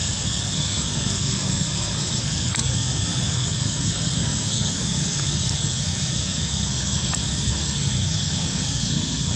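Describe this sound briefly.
Steady outdoor ambience: insects buzzing in a constant high drone over a low rumble.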